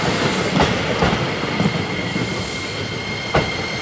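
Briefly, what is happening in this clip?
Keihan 10000 series electric train running slowly over the pointwork as it passes.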